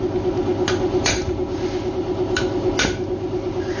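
Four sharp metal knocks, irregularly spaced, as a hammer and steel rod strike the cut-open steel muffler can of a TVS Apache RR 310 exhaust to knock its inner pipe loose and out. A steady low hum runs underneath.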